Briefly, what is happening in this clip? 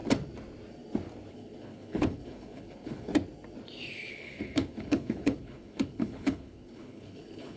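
Indesit WIL 85 front-loading washing machine.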